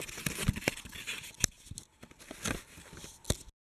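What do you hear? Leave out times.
Cardboard box and wrapping of a model kit being handled and opened: irregular crinkling, tearing and rustling.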